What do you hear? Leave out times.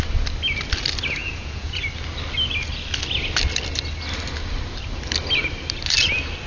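Small birds chirping repeatedly in the background, short high chirps scattered through the whole stretch, over a low rumble with scattered clicks and knocks from close by.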